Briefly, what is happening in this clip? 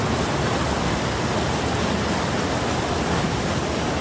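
Muddy floodwater rushing fast through a concrete box culvert, a steady loud rush of water.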